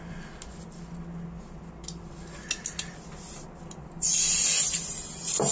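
Butane gas hissing loudly from a refill can into a Dupont lighter, starting about two-thirds of the way in, with a high whistle in the hiss. Sharp metallic clicks from the lighter come near the end.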